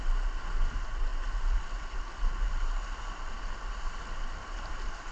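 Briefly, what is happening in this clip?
Shallow river rushing steadily over rocks and riffles, with a low rumble underneath and a few dull knocks.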